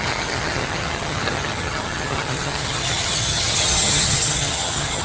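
Road bicycles passing on tarmac with a steady tyre hiss that swells about two and a half seconds in, over wind rumbling on the microphone.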